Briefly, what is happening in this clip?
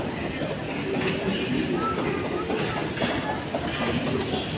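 Steady rumble and clatter of a running metro escalator, heard while riding down on its moving steps.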